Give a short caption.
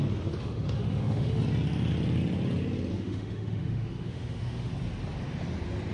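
A motor vehicle passing on the city street.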